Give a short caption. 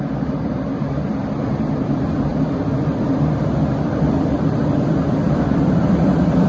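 Sydney Trains Waratah double-deck electric train approaching and coming alongside.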